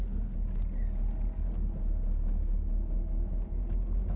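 1999 Chevrolet Camaro's LS1 5.7-litre V8 running at light throttle while driving, heard from inside the cabin as a steady low drone mixed with road noise.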